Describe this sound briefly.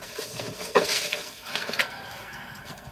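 Scattered small clicks and knocks of fingers working at the hands and taper pin on an antique wall clock's hour shaft.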